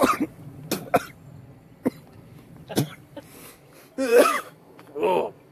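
A man coughing and clearing his throat in several short fits, set off by a bug he has just swallowed.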